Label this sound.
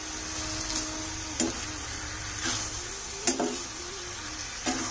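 frying pan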